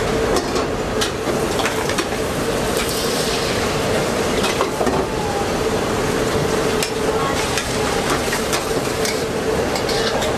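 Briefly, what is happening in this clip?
An egg crepe frying and sizzling in a wok over a gas flame, with a metal spatula scraping and tapping against the wok again and again, over a steady hum.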